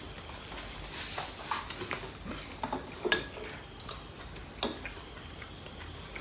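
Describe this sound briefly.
Metal cutlery clinking and scraping on a ceramic plate as food is picked up: a handful of separate sharp clinks.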